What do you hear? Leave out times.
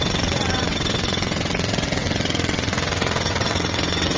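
Pneumatic jackhammer hammering continuously into a concrete sidewalk slab, breaking it up. It runs as one loud rapid chatter at a steady level with no pause.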